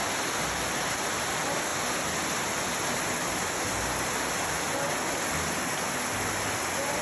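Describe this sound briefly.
Mountain creek rushing over rocks in whitewater rapids.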